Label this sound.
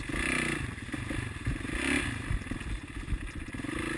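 motorcycle engine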